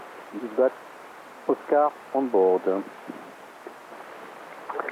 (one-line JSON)
{"title": "Avenue Camille Flammarion, Toulouse, France - radio wave", "date": "2021-05-27 18:10:00", "description": "astronomical observatory\nradio wave scanner, Blagnac airport track\nCaptation : Uniden UBC 180 XLT / Diamond RH795 / Zoom H4n", "latitude": "43.61", "longitude": "1.46", "altitude": "195", "timezone": "Europe/Paris"}